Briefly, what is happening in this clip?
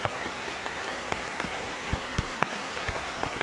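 Rain shower falling steadily.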